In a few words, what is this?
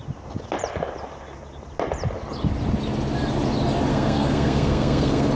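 shotgun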